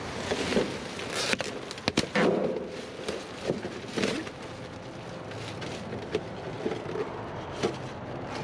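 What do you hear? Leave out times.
Plastic trash bags, bubble wrap and cardboard boxes being rummaged through by hand in a metal dumpster: continuous crinkling and rustling with occasional louder crackles.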